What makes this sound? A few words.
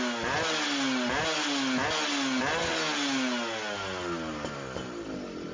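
motorcycle engine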